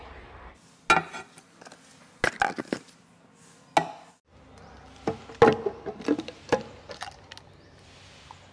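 A string of sharp knocks and clinks from a metal paint tin being handled and a metal tool tapping at its rim, with small scrapes between the knocks.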